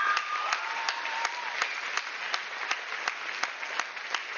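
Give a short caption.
Audience applauding in an auditorium.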